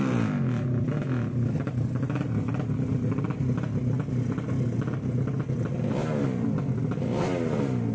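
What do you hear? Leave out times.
Engine of a 200 cc underbone drag bike running in place and being revved again and again, its note sweeping up and falling back between stretches of steady running.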